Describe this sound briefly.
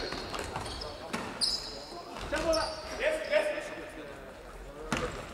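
Live court sound of an indoor basketball game: a basketball bouncing on a wooden floor, with sneakers squeaking in short high squeaks and players calling out indistinctly, echoing in a large sports hall.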